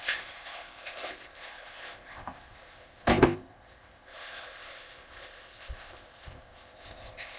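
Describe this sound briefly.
Rustling and handling noises as household objects are picked up and moved.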